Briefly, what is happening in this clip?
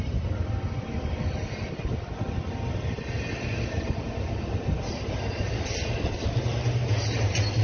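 Intermodal freight train of loaded well cars rolling past close by with a steady heavy rumble.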